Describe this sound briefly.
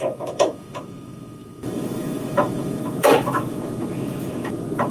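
Light clicks of a metal mounting bracket and a screwdriver against a printer's steel frame as the bracket is fitted and screwed in.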